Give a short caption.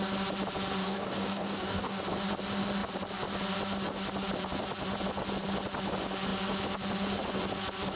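Camera drone's electric motors and propellers humming steadily with a hiss of air.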